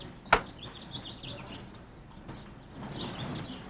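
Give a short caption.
Small birds chirping faintly in short clusters of high chirps.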